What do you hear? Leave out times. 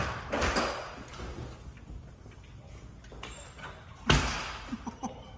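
Aluminium ladder clattering and clanking as it is handled and carried.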